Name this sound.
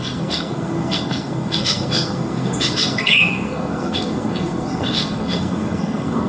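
bulbul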